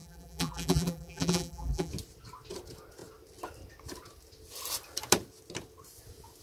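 Light plastic clicks and knocks as a Volkswagen front emblem is handled and pressed onto its round mount in a Golf VI grille, with the sharpest click about four and a half seconds in.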